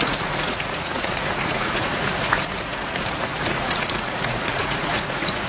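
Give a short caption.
Steady heavy rain.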